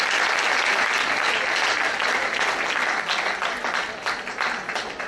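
Audience applauding. Full and dense at first, it thins out toward the end into scattered individual claps.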